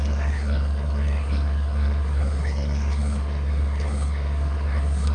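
A steady low hum throughout, with faint, short bird calls now and then.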